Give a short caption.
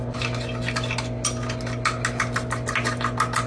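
A spoon stirring a sauce in a glass bowl.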